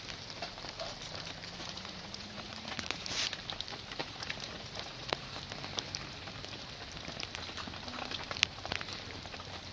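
Steady rain pattering, with scattered sharp ticks and crackles throughout and one louder crack near the end.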